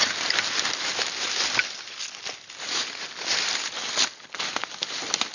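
Dry fallen leaves and twigs crunching and rustling in irregular surges, with a few sharp snaps.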